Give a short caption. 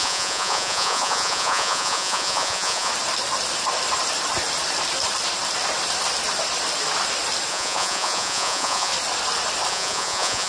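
Steady rain falling on leafy plants: an even hiss with a dense patter of drops hitting leaves.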